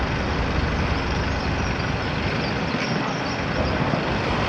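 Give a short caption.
Diesel engine of a Volvo EC300 excavator running steadily as it works.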